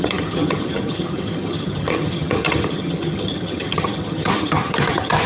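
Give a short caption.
Kieninger Kundo 2000 Rolling flip clock's body being tilted back and forth on its stand, giving sharp clicks and knocks in short clusters.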